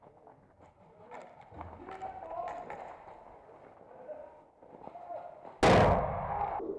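A single loud explosive bang about five and a half seconds in, sudden and covering every pitch, then ringing out for about a second.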